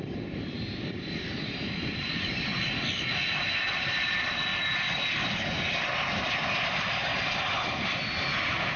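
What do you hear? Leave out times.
Hawker 900XP business jet's twin turbofan engines at takeoff power: a steady jet roar with a high whine that falls in pitch as the jet rolls past and lifts off.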